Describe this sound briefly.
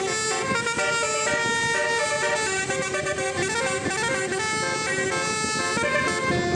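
A bus's basuri telolet horn, a multi-trumpet electric air horn, plays a quick tune of changing notes with several tones sounding together.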